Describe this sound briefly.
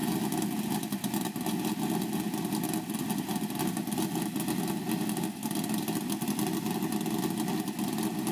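Asphalt modified race car's V8 engine idling, loud and steady.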